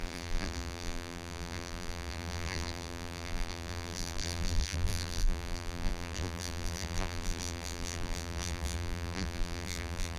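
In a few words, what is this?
handling noise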